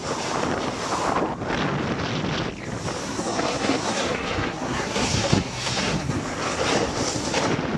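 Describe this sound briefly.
Wind buffeting the microphone of a body-worn camera, mixed with the rough hiss and scrape of edges sliding over packed snow during a downhill run.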